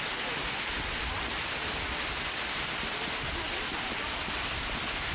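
Tall, thin waterfall splashing down a mossy cliff: a steady rushing hiss of falling water, with an uneven low rumble underneath.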